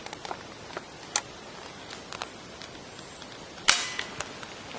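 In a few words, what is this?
rifle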